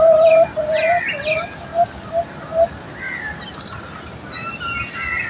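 Birds calling in the trees: a run of about seven short low notes that fade out over the first three seconds, with thin higher chirps over them and a few faint chirps near the end.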